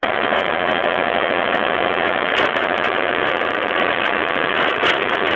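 John Deere tractor engine running steadily under heavy load while ploughing. It is a loud, even drone that cuts in abruptly at the start.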